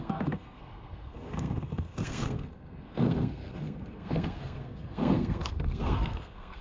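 Handling noise on the camera's microphone: a jacket sleeve and fingers brushing and rubbing against it in bursts about once a second, over a low rumble, with a few sharp clicks.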